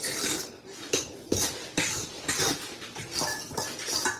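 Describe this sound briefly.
A hand mixing bread dough in a stainless steel bowl: a run of irregular scrapes and squishes of dough and flour against the metal.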